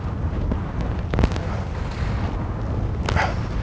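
Steady low outdoor rumble, with a couple of faint brief clicks partway through.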